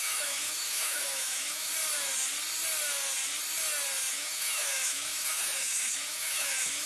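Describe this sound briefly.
Angle grinder fitted with a foam-backed sanding disc, sanding a wooden axe handle.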